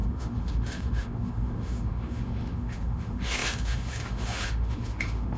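Gloved hands rubbing and shifting a car's rear suspension trailing arm as it is picked up and turned, with faint clicks and two brief scuffs about three and four seconds in.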